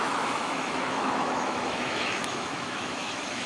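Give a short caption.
ATR 72 twin-turboprop airliner landing and rolling out, its engines and propellers running steadily.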